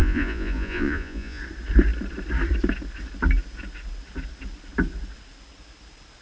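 Close rustling and rumbling with a few sharp knocks as an angler shifts on his seat box and handles his rod; it dies away near the end.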